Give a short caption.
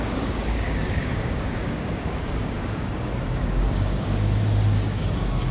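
City road traffic: cars and a bus running past in a steady low rumble.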